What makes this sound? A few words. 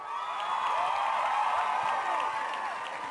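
crowd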